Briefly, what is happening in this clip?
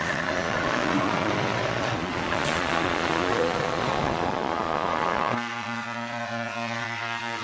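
Heavy trucks driving slowly past with their diesel engines running, sounding air horns.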